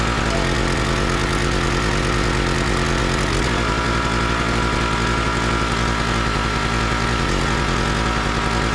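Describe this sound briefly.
Small gas engine of a County Line 32-ton hydraulic log splitter running steadily, its note shifting several times as the ram pushes logs through the splitting wedge under load.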